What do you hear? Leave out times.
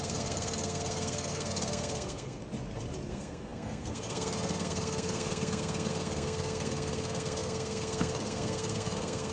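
Richpeace rotary-head CNC sewing machine stitching a car door panel at speed: a fast, steady needle clatter over a constant motor whine.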